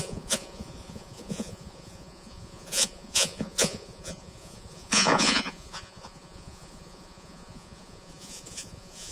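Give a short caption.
Kitchen knife cutting slits into the rind of a raw, hollowed-out pumpkin, each cut a sharp crunch.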